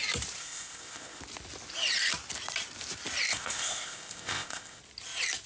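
Footsteps crunching through dry fallen leaves and twigs, four steps a second or so apart, with sharp little clicks between them.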